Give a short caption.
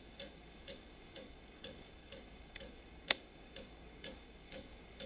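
De'Longhi espresso machine steaming milk in a stainless jug.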